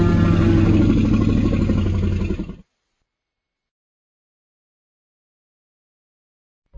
Dinosaur Roars and Growls V2
Animal, Tyrannosaurus, Growl